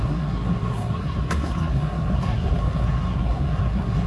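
Interior noise of a Keihan 8000 series train carriage: a steady low rumble with a faint constant whine above it and a few light clicks.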